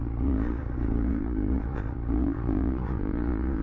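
Hero Xpulse 200 4V's single-cylinder engine revving up and down again and again under load as the motorcycle climbs a steep dirt trail, with a few knocks and clatters.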